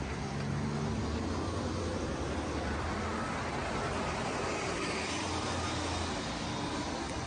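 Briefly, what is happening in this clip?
City street traffic: cars passing on a multi-lane road, with a steady low hum under the tyre noise.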